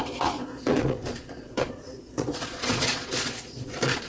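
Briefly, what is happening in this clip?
Containers and food packages being handled inside an open refrigerator.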